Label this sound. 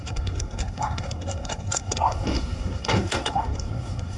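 ratchet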